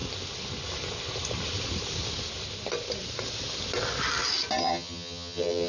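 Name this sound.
frying food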